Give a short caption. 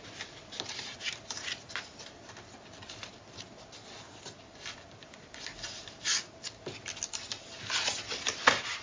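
Paper and cardstock being handled, folded and pressed down by hand: irregular rustling, rubbing and short crisp scrapes.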